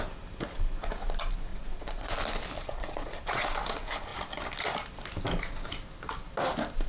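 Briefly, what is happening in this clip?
Plastic shrink wrap being torn and crinkled off a 2019 Bowman Sterling baseball card box and its mini-boxes.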